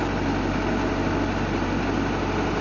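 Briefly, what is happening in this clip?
Tracked combine harvester's diesel engine running steadily at an even speed while the machine crawls down steel loading ramps off a truck.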